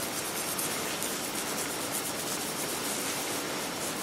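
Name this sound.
cloth rubbing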